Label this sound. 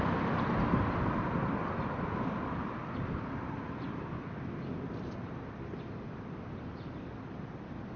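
vehicle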